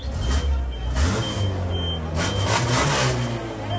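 A Volkswagen Santana's AP four-cylinder engine running just after a first-turn start, idling smoothly ('reloginho', like a clock) with a couple of light throttle blips.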